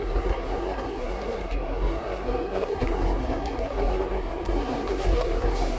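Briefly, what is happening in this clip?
Four-wheel-drive vehicle driving slowly over a rocky gravel track: a steady low rumble of engine and tyres on stones, with a few faint clicks and rattles.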